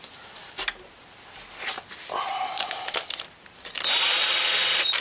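Cordless power tool whirring steadily for about a second near the end, running down one of the 10 mm bolts that hold the cam chain tensioner. Before it come a few light clicks and knocks of metal parts and tools.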